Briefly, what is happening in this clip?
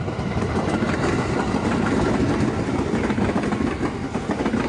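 JR 205-series electric commuter train passing close by, its wheels clacking over the rail joints in a regular beat.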